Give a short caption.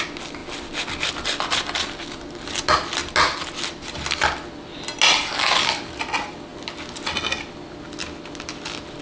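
Kitchen knife cutting a quesadilla on a ceramic plate: the blade knocks and scrapes against the plate in irregular clacks, some ringing briefly. A faint steady hum runs underneath.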